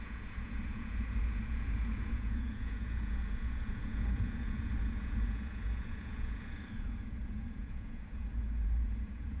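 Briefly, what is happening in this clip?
Motorcycle engine running while being ridden, with steady wind rumble on the microphone; the engine note rises and falls a few times with the throttle.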